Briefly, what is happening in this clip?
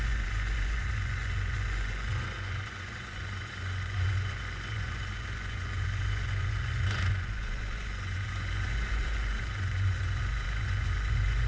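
Go-kart engines idling steadily, the nearest one the camera kart's own.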